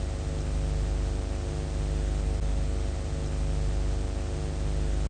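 Steady static hiss over a low electrical hum, cutting off abruptly near the end.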